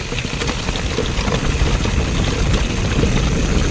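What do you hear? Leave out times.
Wind buffeting the action camera's microphone with the rumble of mountain bike tyres rolling downhill over grass.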